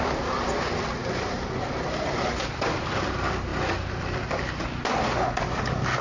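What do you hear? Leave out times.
Skateboard wheels rolling on concrete, broken by several sharp wooden clacks of tail pops and landings.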